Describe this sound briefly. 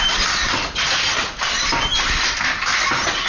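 Wooden jacquard handloom being worked.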